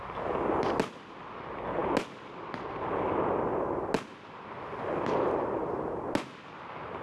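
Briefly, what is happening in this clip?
Goldenfire SB-31 multi-shot firework cake (19 shots, 30 mm calibre) firing.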